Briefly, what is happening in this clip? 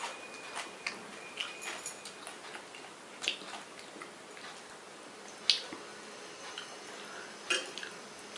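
Light kitchen handling sounds: scattered clicks, taps and short scrapes.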